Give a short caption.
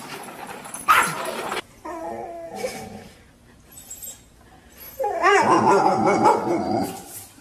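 A dog barking in a few sharp calls.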